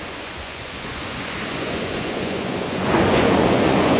Felixstowe beach waves close shotgun 3min stereo reverb
A longer recording of waves breaking on Felixstowe Beach in Suffolk, England. Recorded using a mono shotgun mic, external pre-amp and Zoom H4. Recorded close to the water to try and capture the spray from the waves. Wind shield was used but a little bit of wind exists on the recording with a HPF used to minimise rumble. A little bit of stereo reverb has been added to give a bit of width to the mono recording.
Beach, England, Felixstowe, Field-Recording, nature, north-sea, Ocean, Sea, spray, Stereo, Suffolk, Summer, Water, Waves, wind